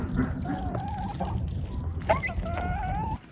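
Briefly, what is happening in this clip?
Chickens clucking and calling in a yard.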